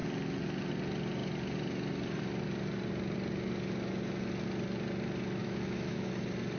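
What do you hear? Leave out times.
Small engine running steadily at a constant speed, with an even, unbroken drone.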